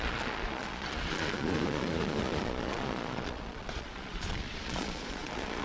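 Small waves washing onto a beach of small pebbles and gravel, surging about a second in, with wind on the microphone and scattered light clicks.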